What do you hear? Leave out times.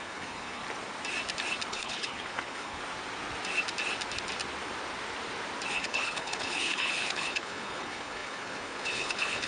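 Outdoor park ambience.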